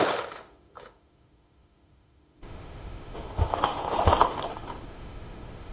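Water sloshing over gravel inside a plastic bottle, with two dull knocks about three and a half seconds in as the bottle is lifted and set back down on the counter. A brief crinkle of the plastic bottle being handled comes near the start.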